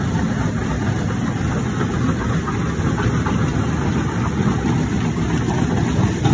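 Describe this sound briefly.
Mobile jaw crusher running with a steady low drone while a large rock slab grinds in its jaw.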